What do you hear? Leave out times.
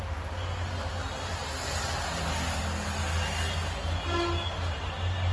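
Street traffic.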